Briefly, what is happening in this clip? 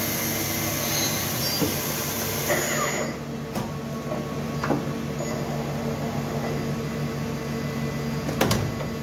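Okuma MC-5VA vertical machining centre running: a steady electric hum with a high hiss.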